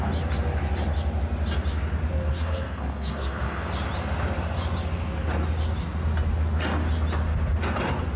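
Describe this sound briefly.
Steady high-pitched drone of insects over a low, steady engine rumble from a distant excavator and backhoe loader. A few short knocks stand out.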